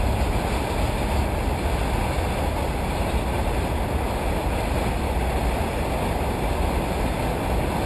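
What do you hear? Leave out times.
Steady low rumble of wind on the microphone under a general noise haze.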